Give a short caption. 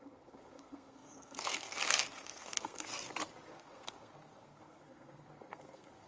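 Dry fallen leaves rustling and crunching in two bouts. After a sudden cut the sound turns to faint rustling and scattered clicks.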